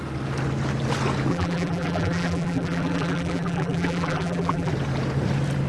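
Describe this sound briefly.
A boat engine's steady drone under water sloshing and wind on the microphone.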